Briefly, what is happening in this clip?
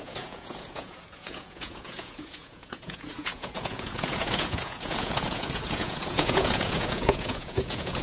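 Wire-mesh bird trap and cage being handled.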